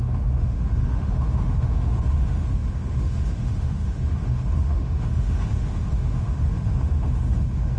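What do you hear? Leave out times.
Steady low rumble of a car heard from inside the cabin as it drives along an unpaved woodland lane.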